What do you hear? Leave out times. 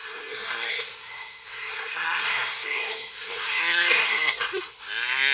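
Cattle mooing: about five drawn-out calls one after another, each louder than the one before.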